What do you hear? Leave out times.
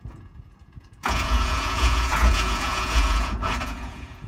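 Big-block V8 of a Ford F100 pickup cranked on the starter for a cold start at 17 degrees.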